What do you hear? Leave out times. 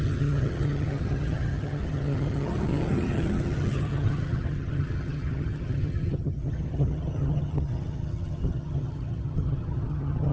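Motorcycle engine running steadily while riding, with wind and road noise.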